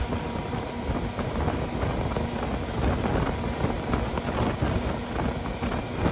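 Speedboat under way at speed: a steady engine drone mixed with the rush of water off the hull and heavy wind buffeting on the microphone. It cuts off suddenly near the end.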